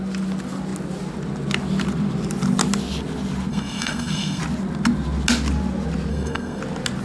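Small plastic clicks and handling noises as a replacement laptop keyboard and its ribbon cable are worked into the connector on a Dell Latitude D620, with a sharp click about five and a half seconds in.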